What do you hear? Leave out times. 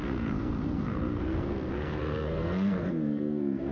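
Motocross bike engine heard from the rider's helmet camera, its pitch climbing and dropping again and again as the throttle is opened and chopped through turns and gear changes, with a rush of wind and track noise on the microphone.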